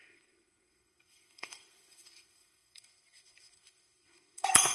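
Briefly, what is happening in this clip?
Metal hand tools clinking while a cotter pin is fitted through the castle nut on a front wheel spindle.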